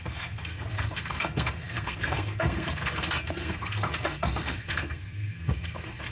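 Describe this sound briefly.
Steel transmission parts clinking and knocking irregularly as the 4L60E's input drum and reverse input drum are turned and pushed to work the 3-4 clutch plates into engagement on the front planet.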